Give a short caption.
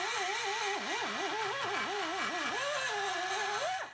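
Pneumatic die grinder porting an aluminium small-engine cylinder head: a steady high whine whose pitch keeps sagging and recovering as the bit bites into the metal.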